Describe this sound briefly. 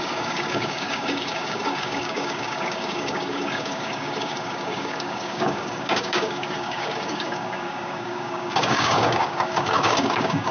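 Maple sap pouring steadily from a plastic jug into a stainless steel bucket.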